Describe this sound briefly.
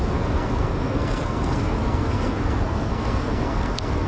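Steady background noise of a busy railway station concourse.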